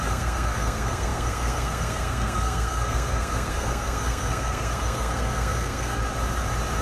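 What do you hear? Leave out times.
Steady mechanical hum of rooftop air-conditioning machinery running, a constant low rumble with a thin, even whine over it that does not change.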